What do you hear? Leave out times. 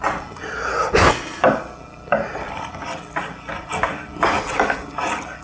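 Wide bench chisel paring a wooden diamond inlay flush with a poplar block.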